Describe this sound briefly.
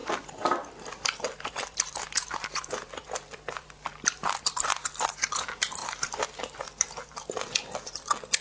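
Close-miked eating sounds of spicy braised beef bone marrow: chewing and biting with many small mouth clicks, broken by several louder, longer bursts as the marrow is sucked from the bone sections.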